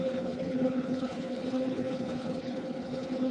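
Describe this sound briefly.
A tugboat's diesel engine running steadily under load while pushing a barge, a constant hum with water rushing along the hull.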